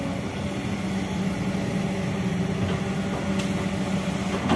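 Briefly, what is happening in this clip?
Kobelco hydraulic excavator's diesel engine running steadily as its bucket pulls at tree roots and brush, with a few sharp cracks and knocks.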